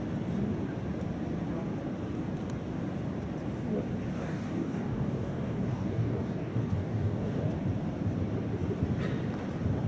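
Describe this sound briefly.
Indoor arena ambience: a steady murmur of a large crowd of spectators echoing around the hall, with a few faint knocks.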